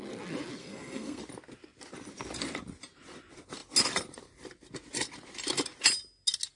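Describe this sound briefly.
Rummaging through a fabric tool bag.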